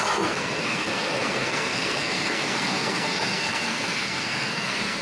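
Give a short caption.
Model railway trains running on the layout: a steady whir of small electric motors and wheels on track, with a few sharp clicks.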